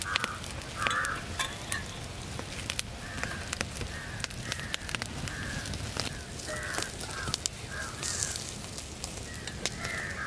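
Crows cawing repeatedly in short runs, with a lull about two-thirds of the way through. Sharp crackles from the wood fire under the roasting chickens come through now and then.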